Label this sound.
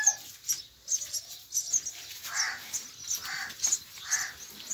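rooster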